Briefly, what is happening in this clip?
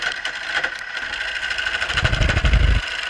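Craftsman wood lathe running while a carbide turning tool cuts a spinning wooden spindle: a steady whine with the hiss of the cut.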